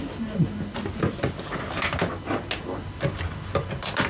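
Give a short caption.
Kitten batting and biting a plastic bottle: irregular crackling clicks and taps of thin plastic in quick runs.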